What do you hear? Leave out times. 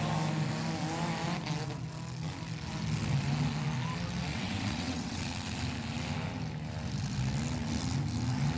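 Several demolition derby cars' engines revving up and down, loud and continuous, with overlapping rises and falls in pitch as the cars accelerate and ram one another.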